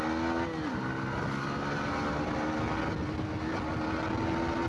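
A Yamaha motorcycle's single-cylinder engine accelerating under throttle, heard from the rider's seat. About a second in, the pitch dips briefly as it shifts from second to third gear, then it pulls steadily with the pitch slowly rising.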